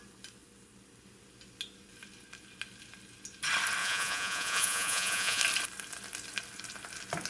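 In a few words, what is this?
frying pan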